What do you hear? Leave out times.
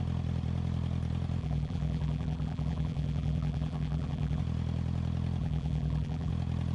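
2019 Honda CB650R's inline-four engine idling steadily through an Akrapovic Racing Line titanium exhaust, heard close to the muffler outlet.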